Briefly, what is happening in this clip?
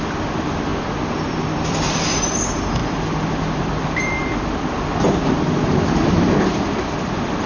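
Two Singapore MRT C151-series trains, a C151C with one-step braking and a C151A, braking into a station and drawing to a stop.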